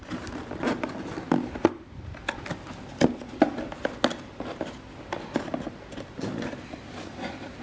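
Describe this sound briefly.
Cardboard and plastic packaging of a headphone box being handled: irregular scrapes, taps and rustles as items are lifted and shifted inside the box.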